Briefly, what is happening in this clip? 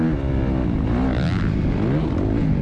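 Motocross bike engine running hard around a track, its pitch rising and falling again and again as the throttle is opened and closed, with a steady rush of noise underneath.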